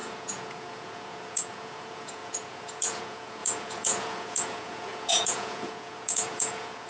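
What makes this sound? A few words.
computer mouse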